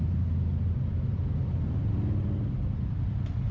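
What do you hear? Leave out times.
Car engines rumbling steadily as cars drive past in slow traffic.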